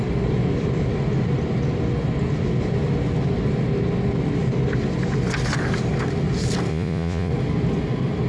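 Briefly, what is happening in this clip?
Steady low mechanical hum and rumble.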